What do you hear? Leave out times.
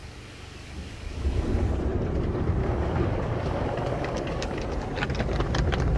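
Rotating cloth-strip brushes of an AUTEC AES-260 in-bay automatic car wash scrubbing along the car, heard from inside the cabin as a rumbling wash of noise.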